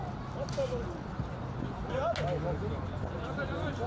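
Men's voices calling out on an outdoor football pitch, with one sharp knock a little over two seconds in.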